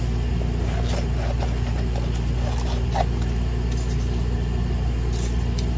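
Scissors cutting through glossy photo sticker paper, with faint snips and paper rustling over a steady low background hum; a louder brief rustle or knock near the end.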